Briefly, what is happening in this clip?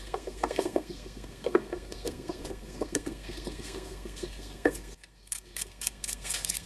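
Toothbrush scrubbing the rubber seal and plastic flange of a water pump: light scratchy brushing with scattered small clicks and knocks of plastic parts being handled.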